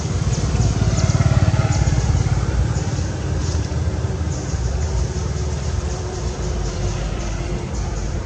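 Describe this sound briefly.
Outdoor background sound.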